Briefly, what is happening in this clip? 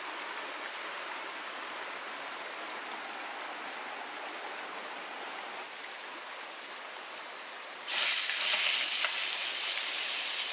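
A river stream running steadily. Late on, a loud sizzle starts suddenly as raw chicken strips drop into hot oil in a frying pan, and the frying carries on.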